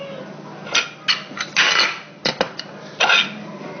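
Light metallic clinks and scrapes, several in a row, as the overvoltage protection relay's circuit board is slid back into its aluminum case.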